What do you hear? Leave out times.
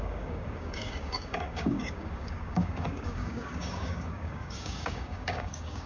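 Metal forks clinking and scraping on ceramic plates while eating, a few scattered sharp clicks.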